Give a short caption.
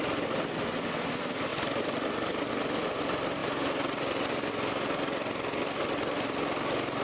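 Go-kart engine running loudly under the driver, at speed around the track.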